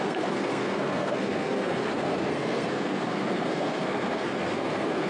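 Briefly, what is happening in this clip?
Shallow stream running steadily over stones, with a few faint light clicks now and then from pearls and mussel shell being handled.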